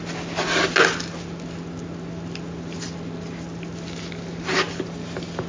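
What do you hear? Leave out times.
Utensils being handled at a glass measuring cup as dry ingredients go into the batter.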